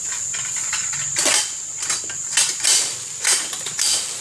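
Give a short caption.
Pole-mounted palm-harvesting sickle (egrek) working among oil palm fronds.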